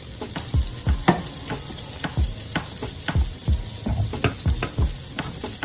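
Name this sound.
frying fish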